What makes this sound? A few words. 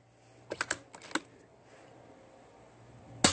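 air rifle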